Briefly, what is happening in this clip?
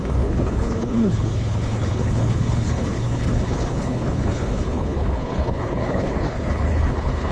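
Dual-sport motorcycle engine running while riding, its low note shifting with the throttle under a steady rush of wind and road noise.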